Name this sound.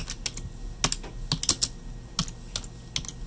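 kitten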